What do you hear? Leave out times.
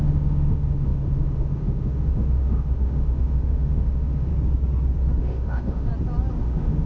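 Car in motion heard from inside the cabin: a steady low engine and road rumble, with snatches of indistinct voices now and then.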